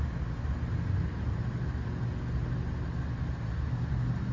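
Steady low hum of a vehicle engine idling.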